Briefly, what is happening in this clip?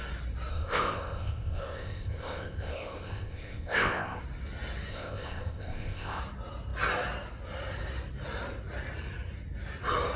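A kettlebell lifter breathing hard mid-set.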